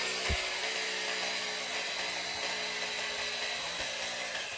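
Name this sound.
power tool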